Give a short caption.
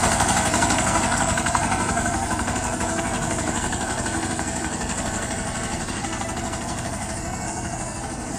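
Walk-behind power tiller's engine running steadily with a fast rattling beat as it ploughs wet paddy mud.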